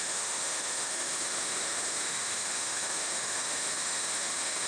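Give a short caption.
Flapping-wing robotic hummingbird buzzing steadily in hovering flight, a loud mechanical whir with a strong high hiss from its drive and wings.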